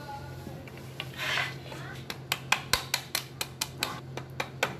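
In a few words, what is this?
wood chisel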